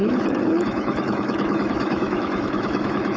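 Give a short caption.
Bernina 1260 sewing machine running steadily at constant speed, stitching free-motion quilting through the quilt layers.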